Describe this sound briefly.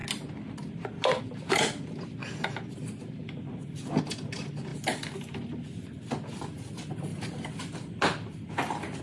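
Hand tools and metal parts clicking and clinking irregularly during work on a car engine.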